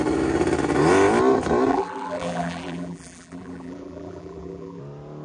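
Turbocharged Volkswagen Beetle drag car's engine launching off the line: a loud, steady hold for about a second, then the pitch climbs in several quick rises, and it fades sharply about two and a half seconds in as the car pulls away down the strip.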